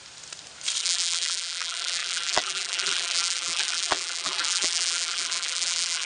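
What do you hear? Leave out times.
Chopped aromatics and chili frying in oil in a wok, stirred with a metal ladle that clicks and scrapes against the pan.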